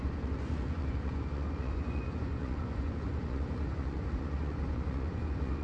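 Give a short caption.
Norfolk Southern freight train's diesel locomotives idling with a steady low rumble.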